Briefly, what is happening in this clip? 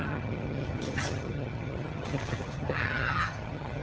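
City street traffic: a steady low rumble of passing vehicles.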